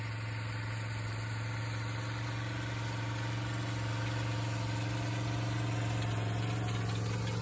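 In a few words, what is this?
tractor engine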